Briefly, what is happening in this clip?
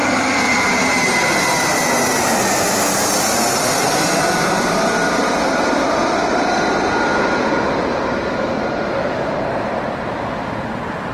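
Airbus A320-211 on final approach, gear down, passing overhead.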